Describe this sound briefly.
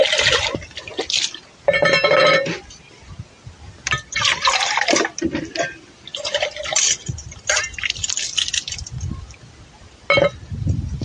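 Water poured and splashing in short bursts from a large plastic jug, with a few light clinks of metal.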